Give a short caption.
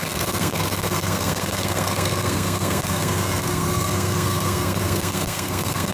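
Flux-cored arc welding.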